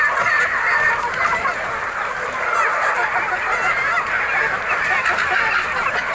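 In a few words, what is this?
chickens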